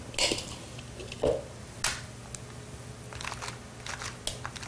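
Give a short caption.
Parchment paper crinkling and rustling under hands pressing and shaping soft burger patties, with many small clicks and taps.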